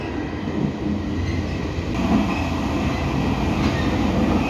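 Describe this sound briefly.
Folding-door Chu-Kuang express passenger carriage running on the line, heard from inside.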